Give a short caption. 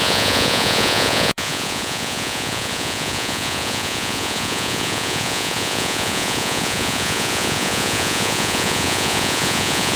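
Waterfall: a steady, loud rush of falling water.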